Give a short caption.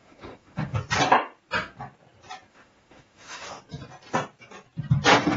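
Hands opening a box of hockey cards and taking out the wrapped packs: irregular bursts of rustling and crinkling wrapper and packs.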